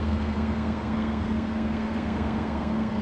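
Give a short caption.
Steady machine hum with a constant whir, like a running cooling fan or motor, unchanging throughout.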